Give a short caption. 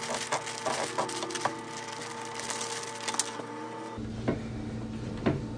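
Allen key unscrewing a metal Allen-head bolt from a wooden crib rail: rapid small clicks and scraping of metal on metal and wood.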